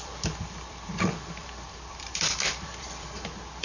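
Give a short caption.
Light clicks and taps of fingers working a smartphone battery loose from its adhesive and lifting it out of the phone's frame.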